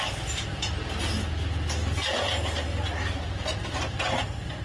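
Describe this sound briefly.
Hands handling and pressing a thin aluminium reflector sheet into a room heater's plastic housing: irregular rubbing and scraping of sheet metal with light clicks.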